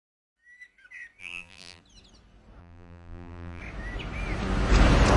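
Birds chirping in short gliding calls, then a car's running noise rising steadily as it approaches, loudest near the end.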